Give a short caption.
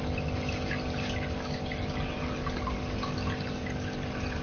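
Aquarium aeration running: a steady electric pump hum under the bubbling and trickling of air bubbles rising from a bubble bar.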